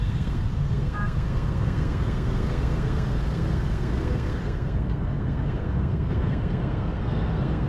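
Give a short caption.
Steady traffic and road rumble heard from a motor scooter riding through city streets.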